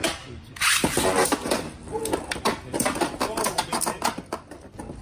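Two Takara Tomy Beyblade Burst spinning tops, Brave Valkyrie and Infinite Achilles, whirring and clattering in a clear plastic Beyblade stadium. Rapid clicks and knocks come as they hit each other and the stadium wall, with a louder noisy stretch about half a second in.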